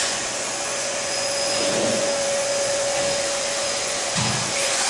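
A steady motor running with an even whine and hiss. A low thump comes about four and a half seconds in, and near the end the hiss grows and the whine rises in pitch.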